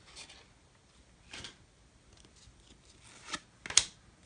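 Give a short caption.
A hand-held stack of Topps baseball cards being flipped through one card at a time.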